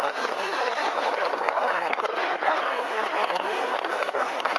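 Many fireworks going off at once: countless bangs and crackles blurring into one steady din.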